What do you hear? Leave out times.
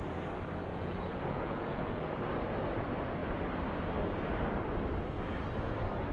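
Steady engine noise from a formation of two EA-18G Growler jets and an FG-1D Corsair flying past together.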